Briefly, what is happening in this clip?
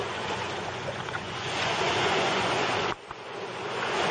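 Sea surf washing in on the beach in swells, with wind buffeting the microphone.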